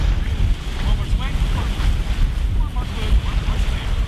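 Wind buffeting a camera microphone outdoors: a loud, fluttering low rumble. Faint voices come through it about one and a half seconds in and again near three seconds.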